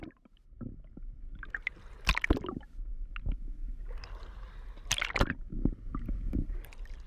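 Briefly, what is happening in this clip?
Water gurgling and sloshing around an underwater camera being moved through the sea, over a low rumble.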